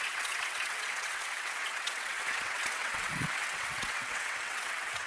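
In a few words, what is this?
audience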